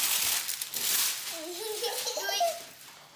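Clear plastic wrapping film crinkling and rustling as it is handled and crumpled for about two seconds, followed by a child's voice.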